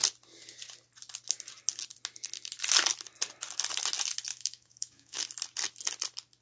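Foil wrapper of a hockey trading-card pack crinkling and tearing in short, irregular spells as fingers pick and pull at it to get it open.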